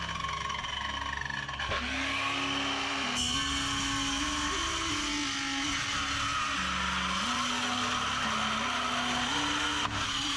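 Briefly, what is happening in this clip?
Handheld electric circular saw running and cutting into a wooden knife handle to shape it, its pitch shifting up and down as the blade bites.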